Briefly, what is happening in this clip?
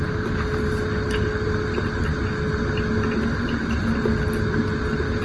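A steady low background hum with a faint constant tone, broken by a few faint clicks.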